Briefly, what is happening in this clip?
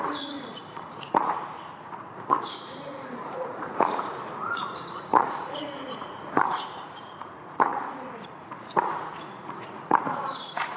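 Tennis rally on a hard court.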